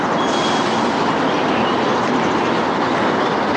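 Steady outdoor city ambience: a constant, even wash of distant traffic, with a few faint high bird chirps.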